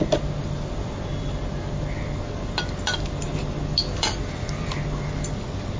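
Metal ladle clinking and scraping against a kadai as a dry red chilli is stirred in hot mustard oil: a handful of light clinks, most of them from about two and a half seconds in.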